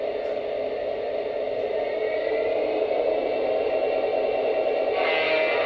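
Lionel Veranda gas-turbine model locomotive's onboard sound system giving a steady turbine whir while the train stands still. About four and a half seconds in, a louder sound with several tones joins it.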